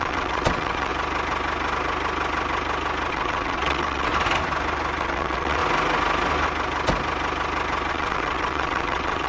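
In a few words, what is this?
tractor engine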